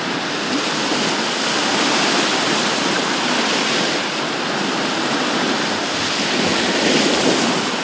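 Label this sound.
ocean waves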